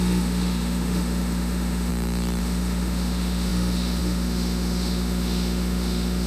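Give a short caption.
A steady low machine-like hum.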